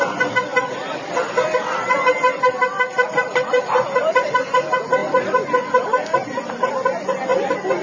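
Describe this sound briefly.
Chatter of onlookers' voices.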